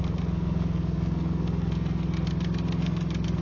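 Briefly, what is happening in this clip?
The 2004 Daewoo Solar 010 mini excavator's small Yanmar engine running at a steady speed while the machine travels on its tracks over snow, with scattered light clicking.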